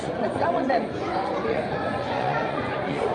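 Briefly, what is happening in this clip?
Diners' chatter filling a busy restaurant dining room: many voices talking over one another.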